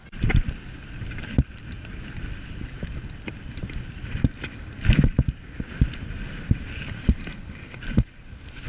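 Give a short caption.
Specialized Enduro Elite mountain bike descending a dirt trail: tyres rolling over the dirt, with irregular sharp knocks and rattles as the bike hits bumps, several in quick clusters, over a steady rushing noise.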